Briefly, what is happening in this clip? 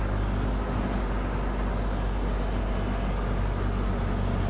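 Cessna 172 floatplane's engine and propeller droning steadily in flight.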